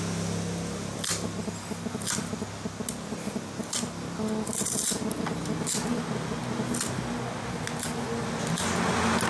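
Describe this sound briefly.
Knife cutting the thick peel off unripe green cooking bananas.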